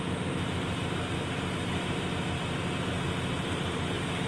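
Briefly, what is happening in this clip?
Isuzu boom truck's diesel engine running at a steady fast idle, about 1,300 rpm, heard from inside the cab.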